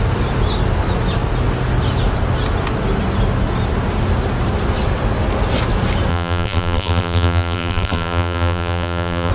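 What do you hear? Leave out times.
Honeybees buzzing around the hives.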